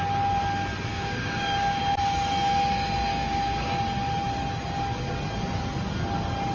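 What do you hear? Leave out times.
City street noise, with a steady mid-pitched tone over it that breaks off and comes back several times.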